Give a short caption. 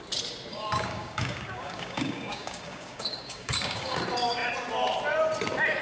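Basketball game in a school gym.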